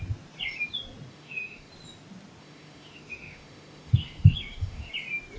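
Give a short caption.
Songbirds chirping in short, scattered calls.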